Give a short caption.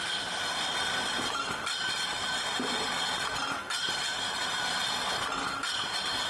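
Automatic bottle-labelling machine and conveyor running, with a steady mechanical whir and hum and glass bottles clinking.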